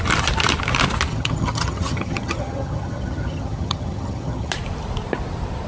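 Crinkling of a plastic bag, a dense run of small crackles, then two sharp taps about half a second apart as an egg is cracked against the edge of a metal cooking tray.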